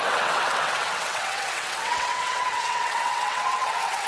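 Studio audience applauding after a punchline.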